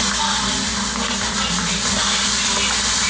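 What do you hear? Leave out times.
Granulated sugar pouring in a steady stream from a paper bag into a clear canister: an even, grainy hiss that starts suddenly as the pour begins.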